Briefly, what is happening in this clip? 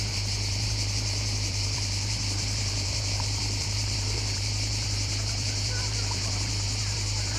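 Steady chorus of cicadas, a continuous high buzz that never breaks, over a steady low hum.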